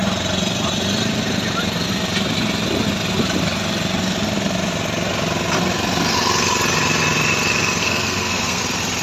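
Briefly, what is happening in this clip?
Adventure motorcycle engines idling together in a steady low rumble.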